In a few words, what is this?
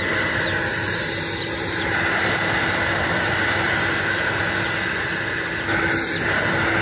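hair dryer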